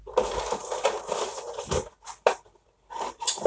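Cardboard boxes being handled and shifted inside a cardboard shipping box: scattered rustles and light knocks, with one sharp tap between one and a half and two and a half seconds in.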